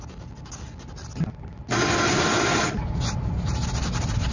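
A hand rubbing the fuzzy, freshly milled surface of painted MDF with a small red rubber pad, then wiping it with a paper towel: a dry scratchy rubbing. About two seconds in comes a loud rush of noise lasting about a second.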